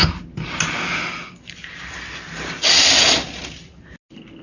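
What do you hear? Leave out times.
A sharp knock, scattered clicks and handling noise.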